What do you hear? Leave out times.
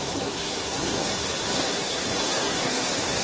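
A jet of water spraying onto a car's bonnet, rinsing off the shampoo.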